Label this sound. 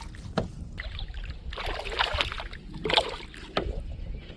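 water splashing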